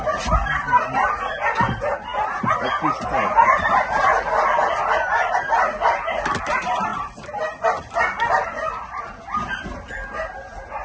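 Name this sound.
dog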